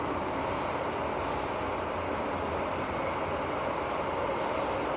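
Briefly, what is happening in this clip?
Interior of an MTR M-Train car running through a tunnel: a steady roar of wheels on rail with a low running hum.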